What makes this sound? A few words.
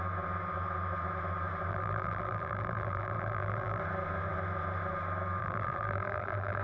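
drone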